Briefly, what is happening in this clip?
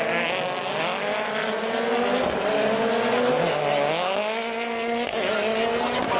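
Several World Rally Cars racing past with their turbocharged engines revving hard. The engine pitch climbs steeply and drops back again and again with gear changes.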